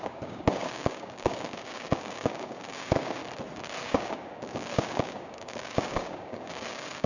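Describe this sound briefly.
Fireworks display: a continuous barrage of aerial shell bursts and crackling.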